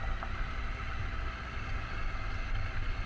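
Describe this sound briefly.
Triumph Tiger motorcycle engine running on a gravel track, under a low rumble of wind and road noise.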